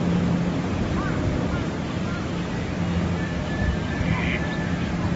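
Eastern spot-billed ducks quacking faintly a few times over a steady low hum.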